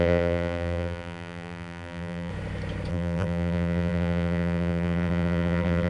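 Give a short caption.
Mercedes-Benz C63 AMG estate's V8 exhaust heard right at the tailpipes.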